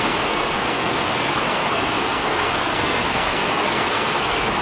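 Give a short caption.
Heavy hailstorm: hailstones falling on corrugated tin roofs and the ground in a dense, steady din.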